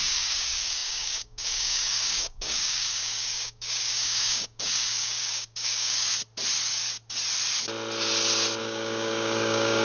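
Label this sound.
spray gun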